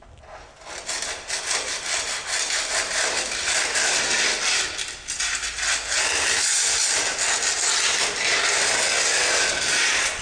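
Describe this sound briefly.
Edge of a worn, hand-held abrasive metal cut-off disc scraping hardened tile adhesive out of the joints between tiles.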